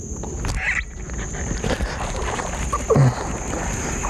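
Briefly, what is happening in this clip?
Steady high-pitched drone of insects, with irregular rustling, knocking and water noise as a small bass is reeled in and brought aboard a bass boat.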